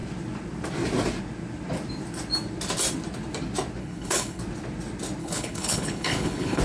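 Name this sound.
whisk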